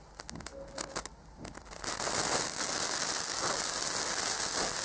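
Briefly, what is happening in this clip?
A handheld sparkler catching light under a laser: a few small crackling pops.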